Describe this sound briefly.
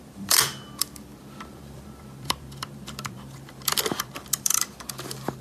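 Nikon F body's shutter and mirror mechanism clicking as its faulty mirror lock-up is worked.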